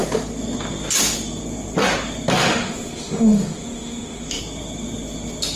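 Wet mouth sounds of eating an ice pop on a stick: a handful of short sucking and lip-smacking noises, the loudest about two seconds in, and a brief low falling hum about three seconds in.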